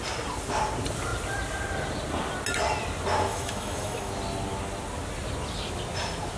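A metal spoon clinks once, sharply, against a soup bowl about two and a half seconds in, over quiet yard ambience with a few short bird calls.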